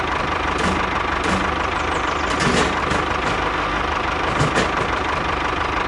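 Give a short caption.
Tractor engine running steadily at idle with an even, unbroken chug, with a few faint clicks.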